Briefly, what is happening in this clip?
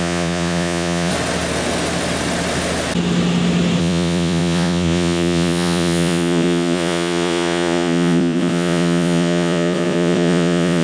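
Jeep 4.6-litre stroker inline-six running on an engine dynamometer.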